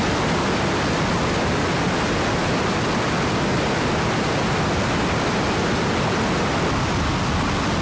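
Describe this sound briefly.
A swollen mountain stream in spate, white water rushing and pouring down over rocks in a loud, steady rush.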